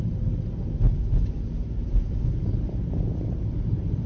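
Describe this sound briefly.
Low, steady rumble of tyre and engine noise heard inside a moving car's cabin.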